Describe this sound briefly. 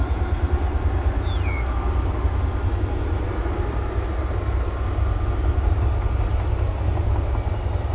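Freight train passing, a diesel locomotive pulling a long string of intermodal container wagons, with a steady low rumble and the noise of the wagons rolling by. A few short high chirps sound over it.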